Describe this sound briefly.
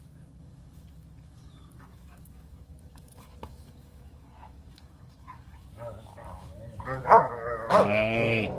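Two young German Shepherds play-fighting: scuffling and intermittent dog vocal sounds.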